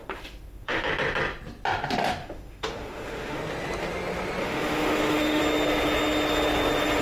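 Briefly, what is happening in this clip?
Philips Cucina stand mixer running, its beaters working butter and sugar into a dough.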